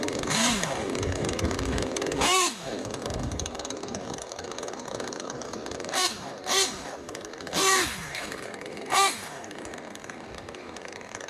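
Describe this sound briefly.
HoBao Hyper 7 nitro RC buggy's small two-stroke glow engine running.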